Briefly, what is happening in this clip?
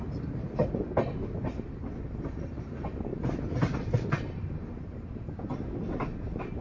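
Steady rumble of a moving passenger train, with irregular sharp clicks and knocks as the wheels run over rail joints.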